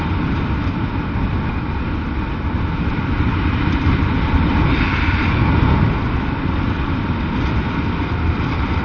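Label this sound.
wind noise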